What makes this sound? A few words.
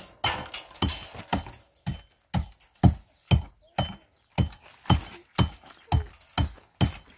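knocking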